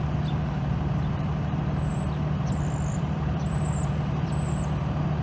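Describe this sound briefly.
Steady, unchanging low drone of a parked box truck's engine idling.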